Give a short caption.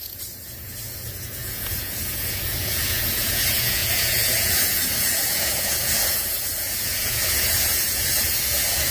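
Freight train rolling past on the track.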